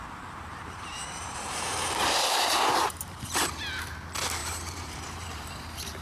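Rear-wheel-drive Team Durango short course RC truck with a 12-turn brushless motor on 2S LiPo running flat out toward the microphone. Its motor whine rises in pitch and grows louder to a peak about two and a half seconds in, then cuts off suddenly. A few short sounds follow.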